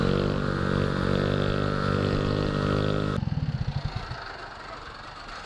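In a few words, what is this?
motorcycle engine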